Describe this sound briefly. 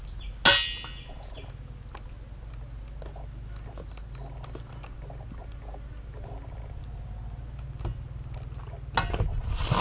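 Food-preparation handling sounds: a few separate sharp knocks of a spoon, bottle and jars against a steel bowl and table.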